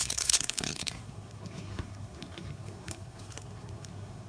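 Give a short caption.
Cats chewing a stick treat.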